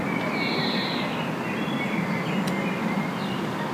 Wait/Listen #66 (04.05.2014/17:11/Avenue Emile Reuter/Luxembourg)